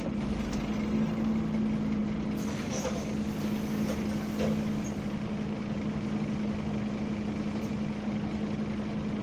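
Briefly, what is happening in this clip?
Scania double-deck bus's cooling fan running, a steady drone heard from inside the lower deck over the bus's running noise.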